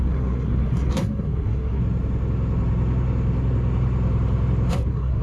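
Tractor engine running steadily, heard from inside the cab while pulling a row cultivator. Two sharp clicks come through, about half a second in and again near the end.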